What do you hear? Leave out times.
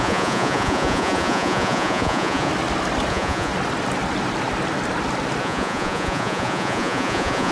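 Mountain creek rushing over rock ledges and small cascades: a steady, dense rush of water.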